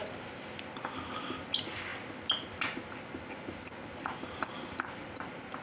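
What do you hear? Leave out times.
A string of small sharp clicks and brief high squeaks from the parts of a Meizu 16X smartphone being handled and fitted back together.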